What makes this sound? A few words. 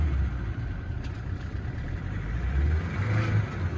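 truck engine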